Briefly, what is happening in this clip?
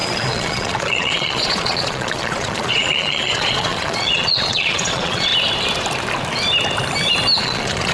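Waterfall pouring onto rock with a steady rush of water, and small birds chirping and twittering over it again and again.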